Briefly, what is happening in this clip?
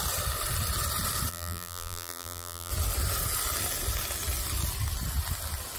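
A beef roast sizzling steadily as it sears in a hot cast-iron pot on a rocket stove, over a low rumble.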